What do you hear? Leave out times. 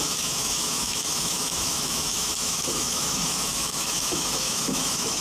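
Sliced onions sizzling in oil in a nonstick frying pan, stirred with a wooden spoon that scrapes and knocks against the pan. The sizzle is a steady hiss.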